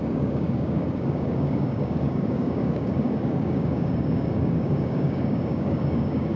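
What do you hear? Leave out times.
Steady cabin noise of a jet airliner in flight: engine drone and air rushing past the fuselage, heaviest in the low range.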